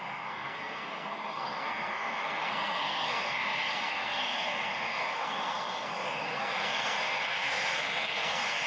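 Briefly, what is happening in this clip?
The twin Eurojet EJ200 turbofans of a Eurofighter Typhoon taxiing on the runway: a steady jet whine and roar.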